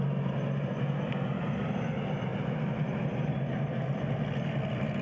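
Steady, loud rumble of vehicle engines running under load, with a low hum.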